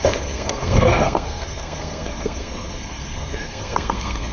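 Insects singing a steady, high, unbroken trill in garden vegetation. There is a short rustle about half a second in and a few sharp clicks.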